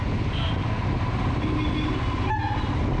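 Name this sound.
motorcycle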